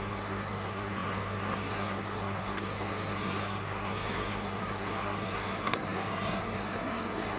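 Steady low electrical hum of running aquarium equipment, with a few faint clicks near the end.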